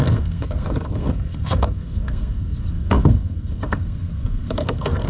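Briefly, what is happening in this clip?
Knocks and clicks from handling fishing gear in a plastic fishing kayak over a steady low rumble.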